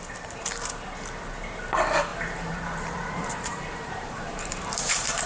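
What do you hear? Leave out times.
Kitchen knife cutting vegetables on a cutting board.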